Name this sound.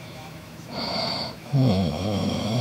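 breathing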